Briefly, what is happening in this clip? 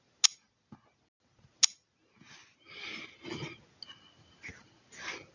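Handling noise from a phone held close.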